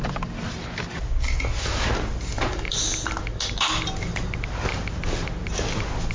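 Aluminium drinks can opened by its ring-pull: a short fizzing hiss about two and a half seconds in and a sharp crack about a second later.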